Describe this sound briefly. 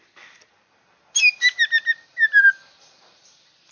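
White-rumped shama singing in short whistled phrases.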